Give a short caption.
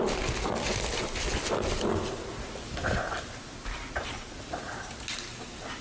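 A hand squeezing and crushing wet chalk paste mixed with crumbled gym chalk in a bowl, making crackly crunches.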